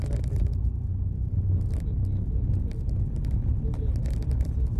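Road and engine noise of a moving vehicle heard from inside its cabin: a steady low rumble with scattered light clicks and rattles.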